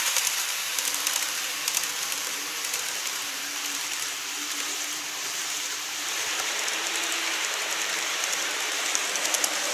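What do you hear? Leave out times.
Model electric trains running on model railway track: a steady fine rattle of wheels on the rails with a faint, wavering motor hum.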